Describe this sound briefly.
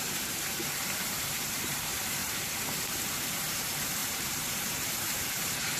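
Sugar and corn-syrup mixture boiling hard in a pot on the stove: a steady bubbling hiss with a few faint pops. The syrup is being cooked down toward the thread stage for hard candy and is not yet ready.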